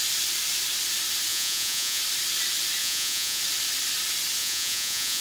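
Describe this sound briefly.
Pieces of chuck steak sizzling steadily in butter in a hot cast iron skillet as they sear.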